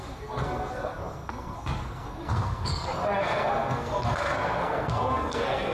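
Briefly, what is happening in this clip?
Indoor volleyball rally.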